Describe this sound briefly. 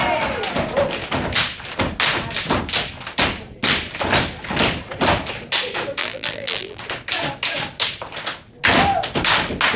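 Step team stepping.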